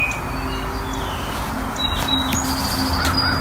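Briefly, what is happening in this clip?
Outdoor ambience of birds calling: scattered short chirps.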